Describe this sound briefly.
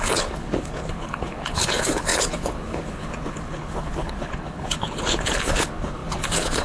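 Close-up eating sounds: irregular wet smacks, chewing and slurps as cooked shellfish meat is bitten and sucked from the shell, with small clicks and scrapes of the shell being handled.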